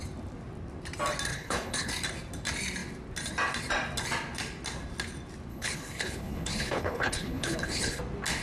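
Metal spatula scraping and clinking on a steel teppanyaki griddle, pushing fried garlic chips together. It comes in irregular strokes, starting about one and a half seconds in.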